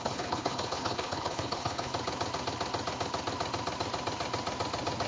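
Portable computerized embroidery machine stitching, its needle mechanism running in a rapid, even rhythm. It is being test-run after its motor, shaft and bushing were replaced.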